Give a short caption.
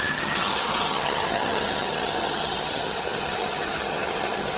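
Miniature gas-turbine engine of a radio-controlled F-16 model jet running with a steady high whine.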